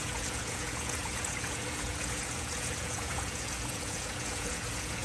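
Garden pond waterfall running, a steady trickle of water.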